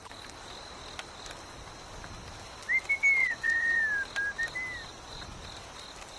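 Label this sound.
whistle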